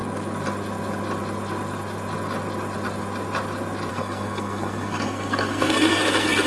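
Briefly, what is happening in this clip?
Drill press motor running with a steady low hum while its bit bores into a walnut board.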